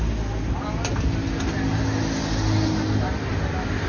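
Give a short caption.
Road traffic passing close by, vehicle engines rumbling low and swelling as they go past, with a few sharp clinks from drink-making at the counter.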